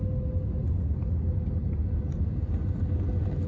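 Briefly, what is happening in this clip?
Steady cabin noise inside an Airbus airliner in flight: a loud, even rumble of engines and rushing air.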